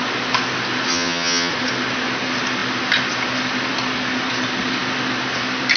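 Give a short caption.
Handheld metal citrus squeezer pressing a lemon half over a mug.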